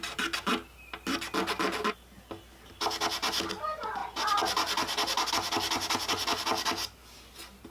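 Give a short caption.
Abrasive block and metal file scraping back and forth over the metal frets of an acoustic guitar during fret leveling and dressing.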